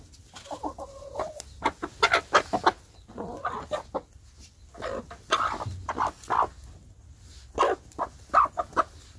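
Domestic hens clucking softly while they feed, mixed with quick sharp taps from their beaks pecking at bread and crumbs on dirt ground.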